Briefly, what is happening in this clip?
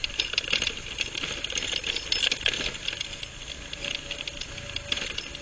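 Scooter riding over a bumpy dirt road, heard from a handlebar-mounted camera: a constant light rattling and clicking from the bike and mount over the bumps, above the low hum of the small engine.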